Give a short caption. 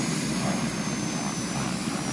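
Radio-controlled scale model helicopter running, a high whine over a dense rotor noise.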